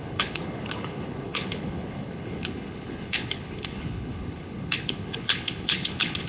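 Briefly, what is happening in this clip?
Hi-Standard Sentinel .22 revolver being cocked and its hammer snapping down on spent and misfiring rimfire rounds.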